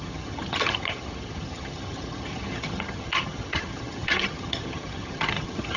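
Plastic food packaging crinkling and clicking as bagged groceries are handled, in irregular sharp crackles, the loudest a handful about three to four seconds in.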